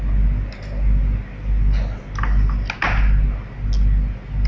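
Computer mouse clicking a few times, one click about three seconds in louder than the rest, over a low hum that swells and fades about once a second.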